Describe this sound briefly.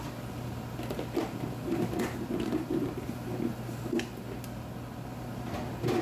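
A few scattered light knocks and clicks.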